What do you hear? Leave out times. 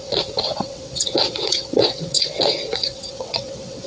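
Close-up crunching and chewing of frozen passionfruit and ice mixed with sesame seeds, in repeated mouthfuls with many sharp clicks, from a metal spoon working in a glass mug.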